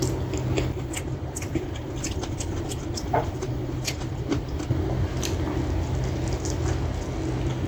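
Close-up wet mouth sounds of a person eating gravy-coated chicken by hand: scattered lip smacks, sucking and sticky clicks, over a steady low hum.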